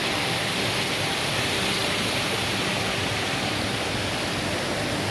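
Small woodland stream running over rocks: a steady, even rush of water.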